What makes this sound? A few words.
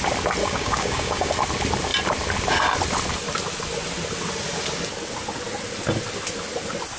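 boiling stew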